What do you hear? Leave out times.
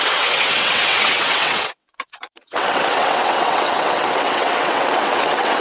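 Bench drill press with a hole saw boring through wooden boards in several short bursts, separated by abrupt silences.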